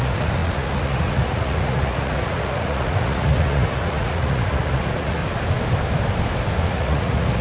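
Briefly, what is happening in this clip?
A flock of Canada geese calling over a low wind rumble.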